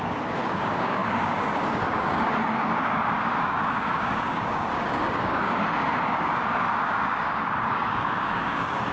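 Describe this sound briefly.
Boeing 777-300ER's GE90-115B turbofan engines running at taxi power: a steady jet roar.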